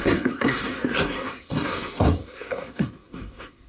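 Rustling and scattered knocks of a cardboard box and packaging being handled, with one sharper knock about two seconds in.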